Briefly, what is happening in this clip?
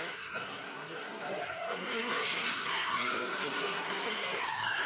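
Cars doing donuts and burnouts: engines revving up and down over and over, with tyres squealing and skidding on the pavement.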